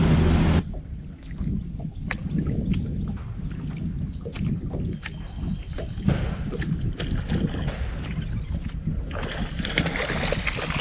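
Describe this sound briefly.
Sounds of a bass boat on the water.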